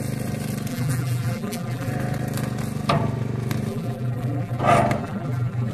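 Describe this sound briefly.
Hot dogs cooking on a pecan-wood grill fire, with a couple of sharp crackles over a steady low engine hum.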